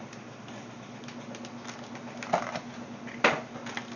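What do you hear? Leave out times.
Clear plastic packaging of a vinyl figure box handled.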